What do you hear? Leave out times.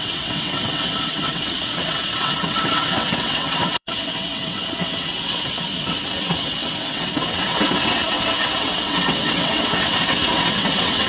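Horizontal band sawmill blade running through a large log, a steady hiss with a faint whine underneath.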